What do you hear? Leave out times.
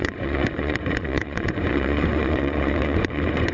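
Classic two-stroke scooter engine running steadily under way, heard on board the scooter, mixed with road rumble and frequent small knocks from riding over a rough gravel road.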